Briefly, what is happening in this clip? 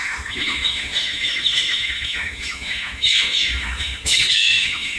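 Birds chirping and squawking in a busy, continuous chatter of short, high calls.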